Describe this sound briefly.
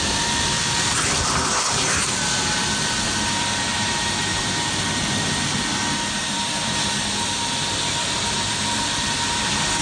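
Carpet-cleaning extraction with a Zipper wand run by a Butler truck-mounted machine: a steady rushing vacuum hiss with a faint whistle as the wand moves over the carpet.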